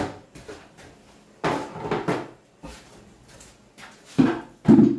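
Plastic washbasins and a scoop being set down and knocked about on a tiled bathroom floor: a series of hollow clunks and clatters, the loudest cluster near the end, with the echo of a small tiled room.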